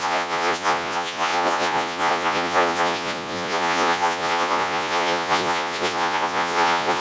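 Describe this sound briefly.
Large hailstones pelting down hard.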